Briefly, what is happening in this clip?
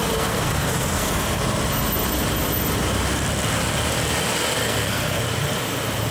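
A motorcycle engine running steadily at low speed amid surrounding road traffic, heard from the moving bike as a continuous low rumble.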